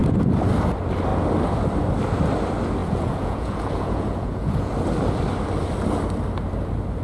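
Wind buffeting the microphone in uneven gusts, hardest in the first second, over a steady low rumble.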